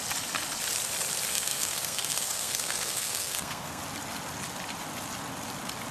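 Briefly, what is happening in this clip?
Fish frying in butter in a pan: a steady sizzle sprinkled with small crackling pops.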